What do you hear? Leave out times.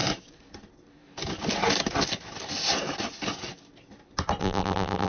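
Granulated sugar pouring from a large paper sugar bag: a crackly hiss of grains and crinkling paper, in two pours.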